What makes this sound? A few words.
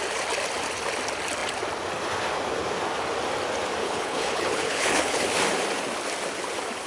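ocean waves recording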